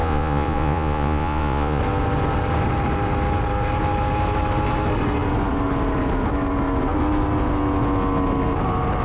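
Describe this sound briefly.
Yamaha R1 inline-four engine at high revs heard from on board at speed, its note climbing and stepping as it pulls through the gears.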